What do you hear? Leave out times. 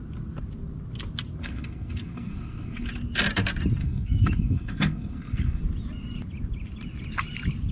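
Low steady rumble of open-air ambience around a bass boat.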